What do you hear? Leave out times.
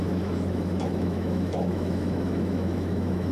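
A steady low engine-like drone with a deep constant hum and no change in pitch, with a few faint ticks over it.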